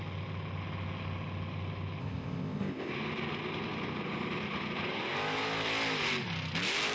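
Drag racing engines, a small pickup truck and a Camaro, held at steady revs on the starting line, then launching and accelerating hard, the engine pitch climbing and dropping back several times as they shift gears. A brief loud rush of noise comes about six and a half seconds in.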